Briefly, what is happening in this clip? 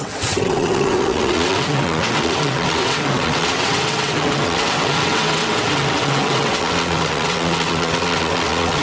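580cc two-stroke twin hovercraft engine on its first test fire.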